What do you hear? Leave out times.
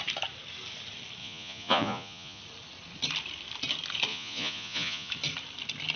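Mussels in their shells sizzling in a wok with garlic and onion while a metal ladle stirs and scrapes them against the pan.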